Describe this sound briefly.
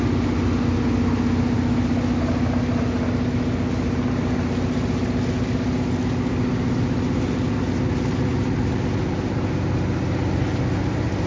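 Heavy rain splashing down onto standing water: a dense, steady hiss. A steady low hum of some motor or engine runs underneath.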